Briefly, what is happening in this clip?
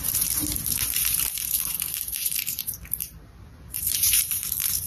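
Jelly slime being squeezed and pressed by hand.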